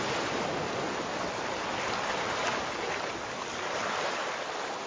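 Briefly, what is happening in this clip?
Ocean surf.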